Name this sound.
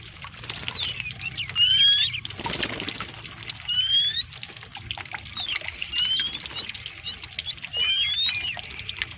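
running water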